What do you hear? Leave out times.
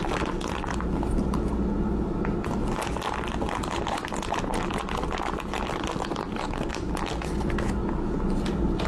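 A clear plastic food packet crinkling and crackling continuously as it is squeezed and handled to tip wet pieces of pickled bamboo shoot out of it.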